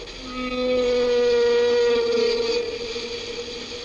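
An abrupt cut from noisy crowd sound into a long steady held tone, joined for its first couple of seconds by a fainter lower tone.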